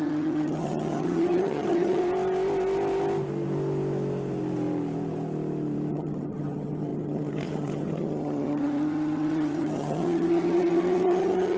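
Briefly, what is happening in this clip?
Ford 5.0L Coyote V8 in an SN95 Mustang race car running hard on track, heard from inside the car.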